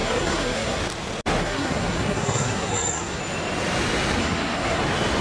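Steady road traffic noise of cars, taxis and city buses on a busy city street, dropping out for an instant about a second in.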